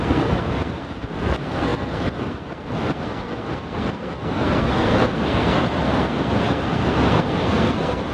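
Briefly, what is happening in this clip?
Surf from a chest- to head-high typhoon swell breaking and washing on the beach, a continuous roar that swells louder several times as waves break, with wind buffeting the microphone.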